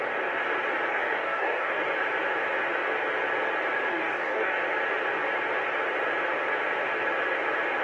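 CB radio receiver giving a steady hiss of static between transmissions.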